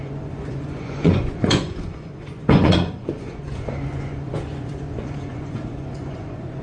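Sharp knocks and hollow clatters from the plastic bed and steel frame of a tow-behind poly dump cart being handled, in two clusters about one and two and a half seconds in, over a steady low hum.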